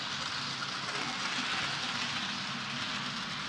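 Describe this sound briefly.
H0-scale model train running along the layout's track: a steady whir of its small electric motor with the light rattle of its wheels on the rails.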